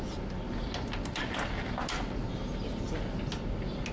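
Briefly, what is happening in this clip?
Hydraulic hose ends and plugs being handled and clicked into the rear couplers of a tractor: a scattering of short sharp clicks and clacks.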